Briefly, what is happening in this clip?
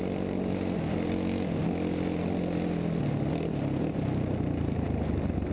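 Dirt bike engine running close up, revving up and down over and over as the rider rides, the pitch rising and falling repeatedly.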